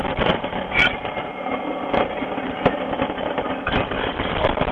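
An off-road vehicle's engine runs steadily at a low hum, with frequent knocks and crackles of wind and handling on the microphone.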